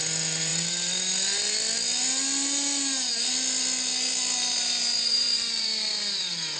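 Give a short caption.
Kyosho FW05 RC car's small nitro glow engine running on the bench. Its speed rises and falls slowly.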